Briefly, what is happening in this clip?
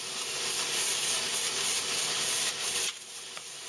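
Upholstery extraction cleaner's vacuum motor running with a steady whine, air and water rushing through the hand nozzle as it is drawn across the wet seat fabric. The rushing dips briefly several times.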